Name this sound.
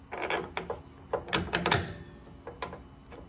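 suspension parts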